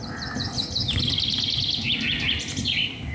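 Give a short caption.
Songbird singing faintly.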